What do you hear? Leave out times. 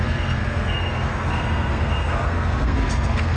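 Steady low rumble of a jet airliner climbing away after take-off.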